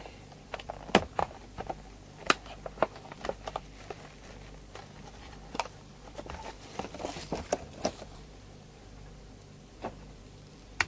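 Plastic bag crinkling with irregular clicks and taps as a microphone is handled, over a steady low hum.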